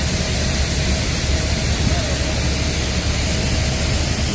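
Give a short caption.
Steady roar of jet aircraft and ramp equipment on an airport apron, heaviest in the low range.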